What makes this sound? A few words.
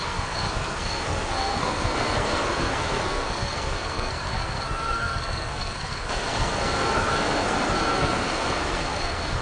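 bird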